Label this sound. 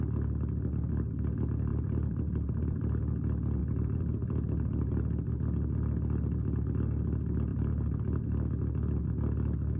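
car exhaust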